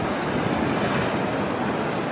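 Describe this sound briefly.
Ocean surf breaking.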